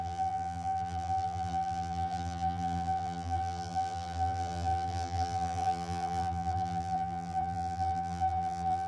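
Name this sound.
crossing bell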